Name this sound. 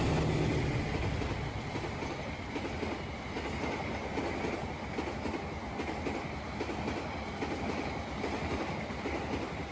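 train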